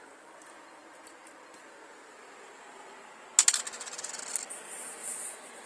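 Homemade ball-electrode spark gap on a 15 kV DC supply with a bottle capacitor bank firing: a sharp crack about three and a half seconds in, then a rapid crackling train of sparks for about a second with a thin high whine over it, dying away soon after. A single small click comes right at the start.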